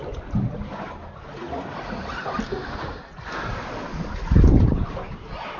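Wind on the microphone and water moving against the hull of a small boat at sea, a steady noisy wash. A loud low thump lasting about half a second comes about four and a half seconds in.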